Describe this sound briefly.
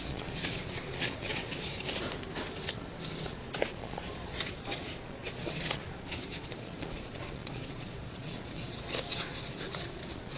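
Sheet of paper being folded and creased by hand: irregular rustling with many sharp crackles and crinkles.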